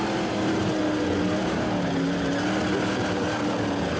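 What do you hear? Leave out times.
Engine of a Nissan off-road 4x4 working hard as it drives through a deep, muddy rut.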